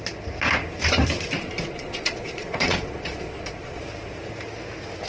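A few short, sharp clicks and rustles in the first three seconds, the loudest a little over half a second in: pliers working the wire stems of artificial flowers while the flowers are handled.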